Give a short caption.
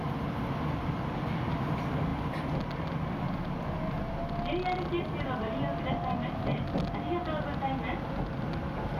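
Steady rumble of a local passenger train running, heard inside the carriage.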